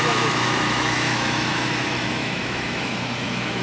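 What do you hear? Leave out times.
Steady engine drone with a low, even hum, with voices in the background.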